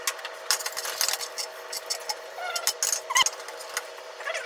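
Light clicks, taps and small squeaks of kitchen handling: a ceramic ramekin and a fluted metal tart tin knocked and shifted as melted butter is poured into the tin and a slice of bread is pressed into it.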